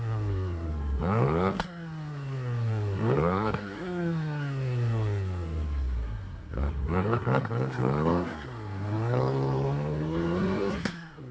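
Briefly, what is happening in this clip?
Renault Megane RS Mk3's rebuilt, hybrid-turbo four-cylinder, running over 400 bhp, being driven hard: the engine note climbs and falls several times as it accelerates and lifts off, with a few sharp cracks along the way.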